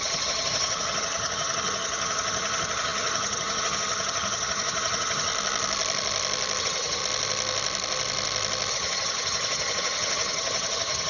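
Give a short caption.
Film projector running steadily: an even mechanical whirr with a strong high hiss.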